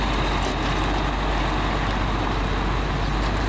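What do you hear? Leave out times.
The Cummins M11 10.8-litre inline-six diesel of a 1999 Sterling A9500 concrete mixer truck runs steadily with a deep rumble.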